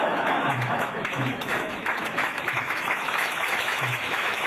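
Audience applauding: many hands clapping together in a dense, even patter that keeps up at the same loudness throughout.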